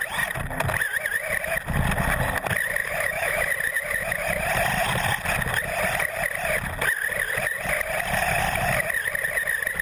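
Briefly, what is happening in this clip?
Maverick Strada XB Evo S RC buggy's brushless electric motor and geared drivetrain whining, the pitch rising and falling again and again as the throttle is worked, over the rough rumble of tyres on sand and frequent knocks from bumps. It is heard close up from a camera mounted on the chassis.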